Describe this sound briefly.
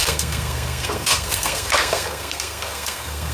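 Rustling of clothing against a padded treatment table as a person shifts onto her side, with a few sharp clicks and knocks, over a low steady hum.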